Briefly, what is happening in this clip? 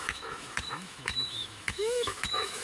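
Hammer driving tent stakes into the ground.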